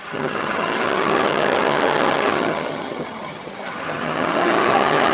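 Heavy truck's engine revving up and easing off twice over a loud rushing noise, as its rear wheels spin in loose dirt.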